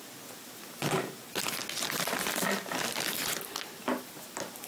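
Handling noise: a soft knock about a second in, then a couple of seconds of crinkly rustling and small clicks, with a few last clicks near the end.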